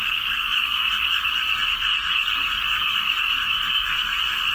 Soundscapes > Nature
Frogs by night in summer. Ansan-si, South Korea. Recorded with an Iphone 6s
croaking, frog, pond